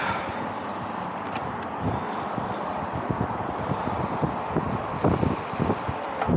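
Wind buffeting the microphone while cycling, over a steady rushing noise. Low gusty thumps come more often from about halfway through.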